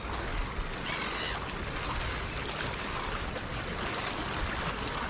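Wind rumbling on the microphone over a steady open-air hiss, with a few faint high chirps about half a second in.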